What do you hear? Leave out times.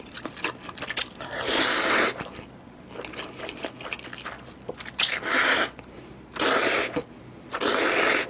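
Close-miked slurping of a mouthful of chewy jjolmyeon noodles.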